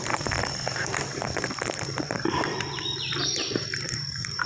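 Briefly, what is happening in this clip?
A steady, high, single-pitched insect trill.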